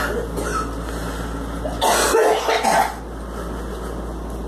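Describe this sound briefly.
A girl coughing in a fit.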